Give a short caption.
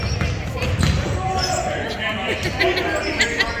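Basketball game on a hardwood gym court: the ball bouncing repeatedly as it is dribbled, with players' voices calling out, all echoing in a large gym.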